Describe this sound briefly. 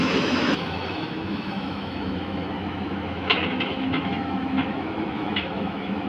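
Tata Hitachi 210 excavator's diesel engine running steadily as it digs in mud.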